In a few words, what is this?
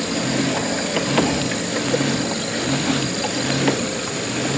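pedal drive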